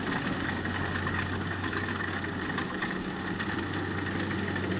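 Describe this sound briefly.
Kubota combine harvester's diesel engine running steadily under a constant mechanical drone, its low hum wavering slightly.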